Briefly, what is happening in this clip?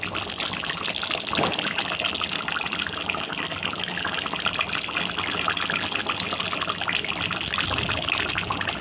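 Chicken curry with potatoes and peas bubbling steadily in a metal pot, a dense crackle of small pops.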